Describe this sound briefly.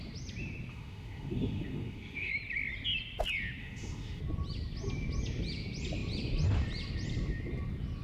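Small birds chirping in quick repeated runs, over a low, uneven rumble of wind on the microphone, with a few sharp clicks.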